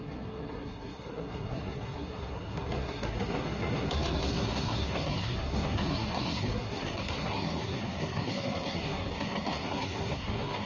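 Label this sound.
freight train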